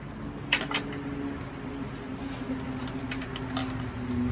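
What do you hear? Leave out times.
Scattered small clicks and taps of hands handling the rectifier's wire terminals and small metal parts.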